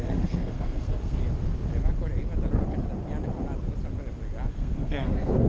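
Wind buffeting an action camera's microphone in flight under a paraglider: a loud, steady, gusting low rumble.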